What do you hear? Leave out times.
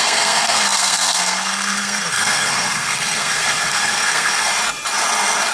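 Bench drill press running, its twist bit cutting into a steel bar in two long bouts of loud grinding noise.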